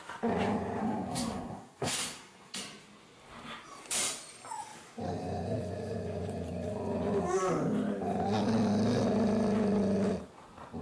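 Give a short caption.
Golden retriever making long, drawn-out growling vocalizations to wake its owner. There are two of them.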